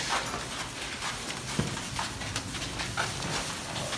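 Footsteps on a carpeted floor: a series of soft, irregular footfalls at a walking pace, with one sharper knock just under two seconds in.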